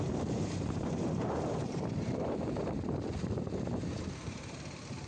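Wind buffeting the microphone over the rumble of a vehicle moving along the road, loud and steady, easing off over the last second or so.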